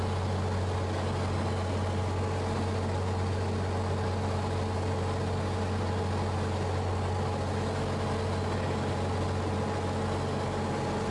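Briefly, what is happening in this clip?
Single-engine propeller airplane's engine and propeller heard from inside the cockpit, a steady drone with wind noise, on final approach and through the landing rollout.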